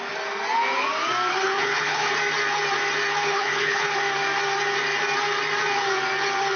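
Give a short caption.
Karaca Mastermaid Chef Pro 1750 W stand mixer's motor running as the dough hook kneads stiff mantı dough.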